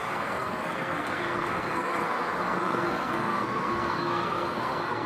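Airbus A350-900 airliner's Rolls-Royce Trent XWB turbofans running as it rolls along the runway: a steady rush of jet noise with a faint, even whine.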